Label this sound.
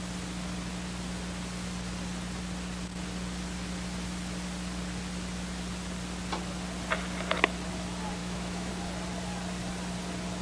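tape hiss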